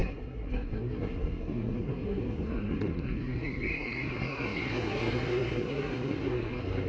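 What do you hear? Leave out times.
Wodan Timburcoaster, a GCI wooden roller coaster: its train rolls along the wooden track with a steady rumble and occasional sharp clacks.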